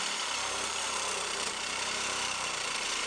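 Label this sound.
reciprocating saw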